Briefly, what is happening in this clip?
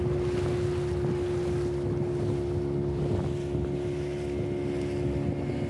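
Motor boat's engine running steadily at one even pitch while cruising, with wind on the microphone.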